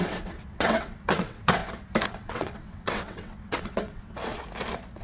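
Hot charcoal briquettes crackling and clinking: an irregular run of sharp crackles and crunches, about three a second.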